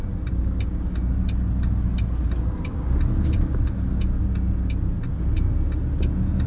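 Volvo FM 340 truck's diesel engine running with a low steady rumble inside the cab, while the turn-signal indicator ticks about three times a second as the truck turns around.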